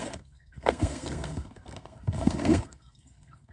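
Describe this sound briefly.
Cardboard shipping boxes being shifted and slit open with a folding knife.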